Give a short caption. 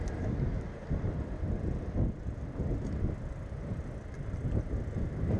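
Wind buffeting the microphone and road noise from a bicycle being ridden, a steady low rumble.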